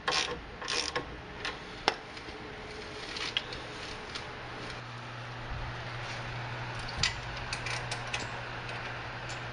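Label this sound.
ratchet wrench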